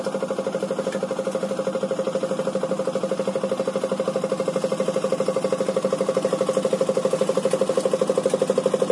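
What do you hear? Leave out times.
Small wooden fishing boat's engine running steadily with a fast chugging pulse, growing louder as the boat approaches.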